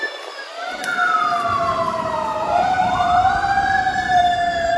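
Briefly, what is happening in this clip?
Fire engine sirens wailing, two sirens rising and falling in pitch and overlapping.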